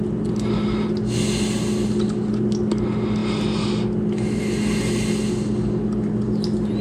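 A steady low electrical hum, with a man breathing slowly close to the microphone, two long breaths, while his fingers peel the skin off a raw octopus head, giving faint small clicks.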